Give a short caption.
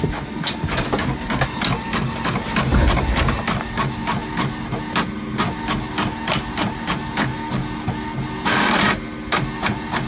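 A printer running, with a steady hum under a fast, even rhythm of mechanical strokes.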